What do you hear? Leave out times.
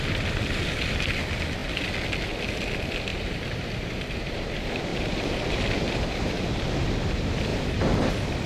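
Wind buffeting the microphone over the hiss and scrape of ski edges carving across icy snow on a fast downhill run. The scraping swells and fades with each turn.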